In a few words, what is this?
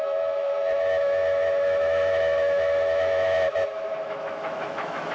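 steam locomotive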